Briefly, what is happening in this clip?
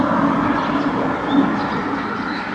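Short, high bird chirps over a steady background hum.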